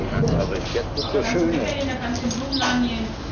Zerpenschleuse, Zum alten Amt
05.04.2009 12:00 Zerpenschleuse, Durchfahrtsstrasse, Kaffeepause im Gasthof Zum Alten Amt